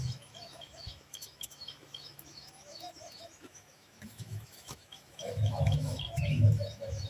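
Small birds chirping repeatedly in the background. About five and a half seconds in, a louder, low, muffled sound close to the microphone comes in for nearly two seconds.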